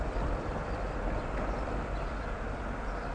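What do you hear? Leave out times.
A car's engine and road noise while driving.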